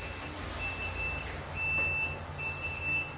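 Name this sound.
lift door beeper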